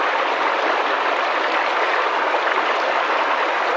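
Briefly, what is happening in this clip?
Small woodland stream pouring over rocks and a fallen log into a shallow pool: a steady, unbroken rush of running water.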